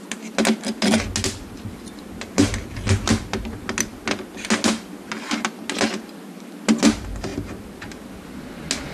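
Steel parts of a Kant-Twist clamp and knurling tool clicking and clinking as they are taken apart by hand and set down on a tray: irregular sharp clicks, often several in quick succession.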